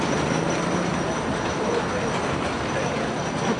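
Wooden roller coaster train running along its track, a steady noise with no breaks and a faint low hum under it.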